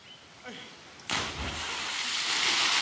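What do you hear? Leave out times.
A person plunging into a lake from a high bridge.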